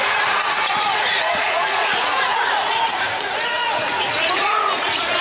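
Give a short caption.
Basketball game on a hardwood court: sneakers squeak repeatedly, in many short rising-and-falling chirps, and the ball bounces, over a steady hubbub of voices.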